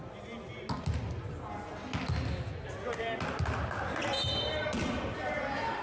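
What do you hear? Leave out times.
Volleyball players shouting and cheering in a gym, with a run of quick claps and several sharp bounces of the volleyball on the hardwood court, echoing in the hall.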